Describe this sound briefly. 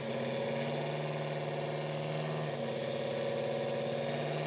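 Supercharged 5.7 Hemi V8 of a 2011 Ram R/T making a full-throttle pull on a chassis dyno.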